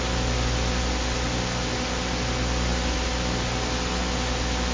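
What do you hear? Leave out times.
Steady hiss with a low electrical hum and nothing else: the noise floor of a silent home-movie transfer.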